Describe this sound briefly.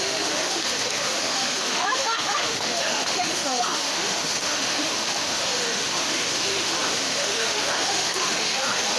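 Heavy rain falling steadily in a downpour, an even hiss throughout.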